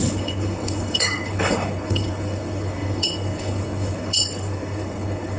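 Small glass spice jars clinking as they are handled. There are a few sharp, ringing clinks over a steady low hum.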